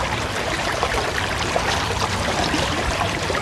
wülfrath, oberdüssler weg, düsselbach
frühjahr 07 nachmittags - fluss der noch kleinen düssel unter autobahnbrücke nahe strasse
Spring 2007 in the late afternoon. The peaceful gurgling of a small river appearing under a long highway bridge nearbye a street
project - :resonanzenen - neanderland soundmap nrw - sound in public spaces - in & outdoor nearfield recordings